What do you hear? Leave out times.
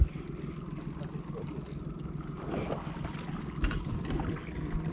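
Wind rumbling on the microphone.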